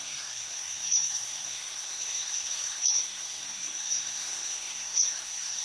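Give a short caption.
Daurian redstart calling.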